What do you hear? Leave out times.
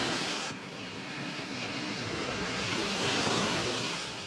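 Large ocean waves breaking on the shore.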